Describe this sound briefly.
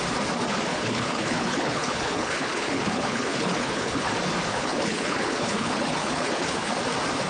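Steady rush of a small stream pouring over rocks.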